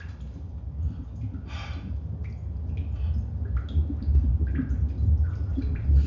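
Water dripping in a small tiled room over a deep low rumble that grows steadily louder, with a man's hard breathing. Near the end a hiss sets in.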